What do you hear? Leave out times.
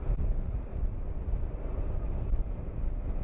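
Steady motorcycle riding noise from a bike-mounted camera: engine and road rumble with wind on the microphone, in traffic among trucks.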